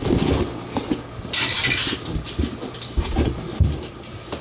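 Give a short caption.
Fabric storage cubes handled, bumped and shifted on carpet by a small child, with scattered soft thumps and knocks and a couple of longer rustling scrapes.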